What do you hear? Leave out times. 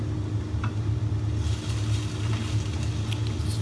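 Napa cabbage and sliced pork sizzling in a hot wok while a wooden spatula stirs and tosses them, with light scrapes and clicks against the pan.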